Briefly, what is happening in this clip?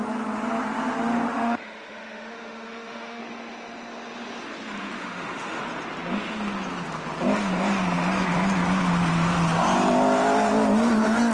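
Three rally cars racing on a snow-covered stage one after another. Each engine revs hard and drops back again and again through gear changes and lifts as it passes. There are a few sharp pops, and the sound changes abruptly from one car to the next.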